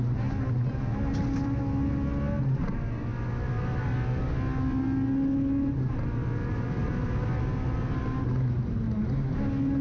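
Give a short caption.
Honda Civic Type R rally car's four-cylinder engine heard from inside the cabin, driven hard on a tarmac stage. It revs up through each gear and drops at the changes, over constant road and tyre noise.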